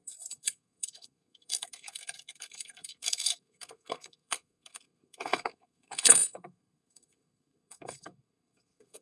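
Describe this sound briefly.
Broken ceramic bowl pieces clinking and scraping against each other as the shards are fitted back into place: a scattered run of short clicks and gritty scrapes.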